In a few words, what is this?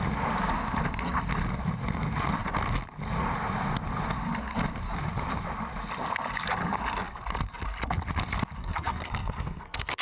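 water rush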